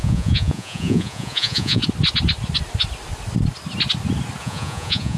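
Birds giving short, high chips and calls in irregular runs, with a quick flurry about one and a half seconds in, over a low, uneven rumble.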